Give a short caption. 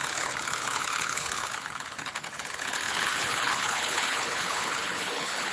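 Lionel 2035 toy steam locomotive running with a long train of metal scout cars: the steady whir of the electric motor and the rattle of metal wheels on the track.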